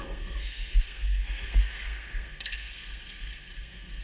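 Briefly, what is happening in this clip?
Ice hockey goalie's skates scraping on rink ice and goalie gear shuffling, with several sharp knocks of stick and pads on the ice.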